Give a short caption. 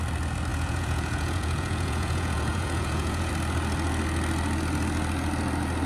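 A farm tractor's diesel engine running steadily under load while driving a rotavator that churns through dry soil.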